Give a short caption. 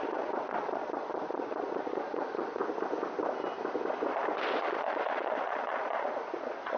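Fireworks going off around the neighbourhood: a constant rapid crackle of firecracker pops.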